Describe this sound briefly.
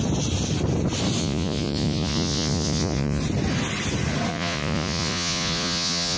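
Twin-turboprop airliner's engines running as it taxis close by: a loud, steady rumble with a bright hiss on top, and wind buffeting the microphone.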